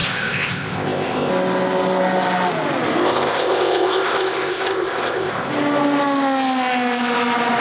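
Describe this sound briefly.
Vintage race cars running on track, several engines at once, their pitch repeatedly climbing and dropping back as they rev.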